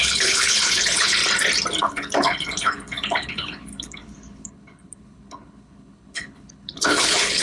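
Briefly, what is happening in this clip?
Chicken stock splashing as it is ladled from the stockpot and poured through a fine-mesh strainer onto cheesecloth. There are two pours.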